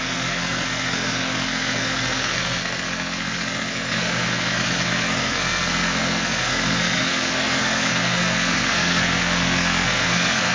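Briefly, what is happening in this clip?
Yanmar EG225 tractor's diesel engine running steadily while it pulls a drive harrow through a flooded rice paddy, with the harrow churning mud and water.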